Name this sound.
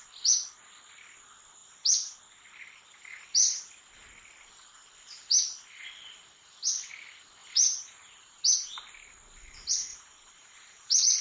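bird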